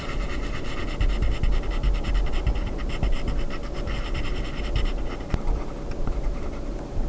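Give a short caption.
Coloured pencils scratching across drawing paper.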